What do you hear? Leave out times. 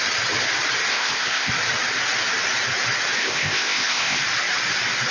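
Lionel O-gauge toy trains running on three-rail track: a steady whir and rumble of wheels and motors.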